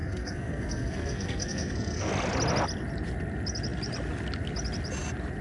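Natural outdoor ambience: a steady low rumbling bed with short high chirps from small animals, coming in little clusters every second or so, and a brief rustling rasp a little over one and a half seconds in.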